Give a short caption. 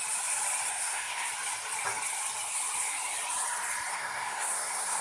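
Cubed gourd frying in oil in a wok, a steady sizzling hiss.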